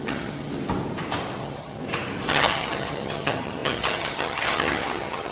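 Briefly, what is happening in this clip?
Wooden interior door being pulled shut and its lever handle and lock worked: a string of irregular clicks, rattles and rustles.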